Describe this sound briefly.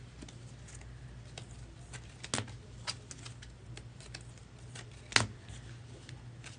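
Trading cards and their plastic holders being handled and set down on a table.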